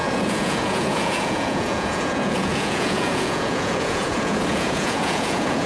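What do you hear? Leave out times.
Freight train tank cars rolling past close by: a steady loud rumble of steel wheels on rail, with rhythmic clickety-clack over the rail joints and a thin, steady high-pitched wheel squeal over the top.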